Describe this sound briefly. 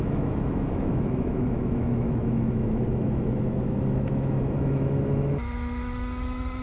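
Motorcycle engine under way, revs climbing in one gear and dropping at two upshifts, with heavy wind noise.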